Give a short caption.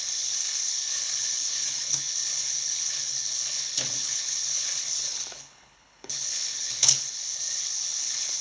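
Motorised Lego Technic mechanical loom running: the motor and plastic gears give a steady high-pitched whir.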